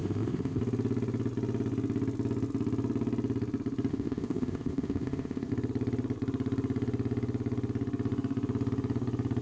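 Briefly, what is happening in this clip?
Mini bike's small air-cooled horizontal-cylinder engine idling steadily through a chrome aftermarket Moto GP-style exhaust, with an even, unchanging note.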